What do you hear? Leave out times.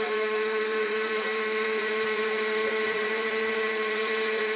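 Electric motor of the Il-14's cowl-flap actuator running with a loud, steady whine as the cowl flaps are driven closed.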